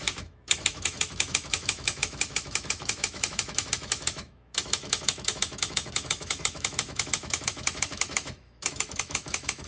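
1954 Underwood Universal portable typewriter being typed on: a fast, even run of key strikes, about seven a second, with three brief pauses.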